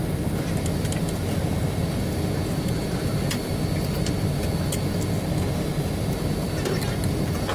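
Steady low hum of workshop background noise, with a few sharp metallic clicks from small hardware being handled: screws, a nut and an Allen wrench against an aluminium extrusion frame.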